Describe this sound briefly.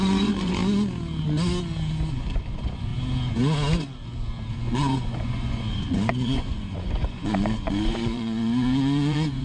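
Motocross dirt bike engine heard from on board, its pitch climbing hard and falling back over and over as the rider accelerates, shifts and rolls off through the track's corners, with knocks and wind noise mixed in.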